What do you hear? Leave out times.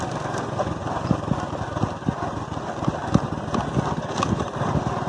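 Motorcycle engine running steadily while riding along a rough dirt track, with many short knocks and jolts from the bumpy ride.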